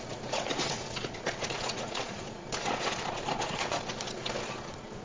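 Crinkling and scattered light clicks as a package of yellow rock sugar is handled and pieces are taken out.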